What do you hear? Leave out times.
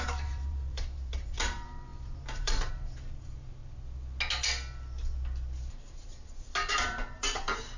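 Steel parts of a folding welding table clinking and knocking as bolts, washers and legs are handled and fitted, with scattered sharp metallic clanks, some ringing briefly.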